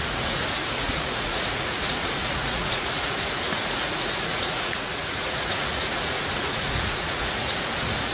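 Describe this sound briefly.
Steady rain falling: an even, unbroken hiss.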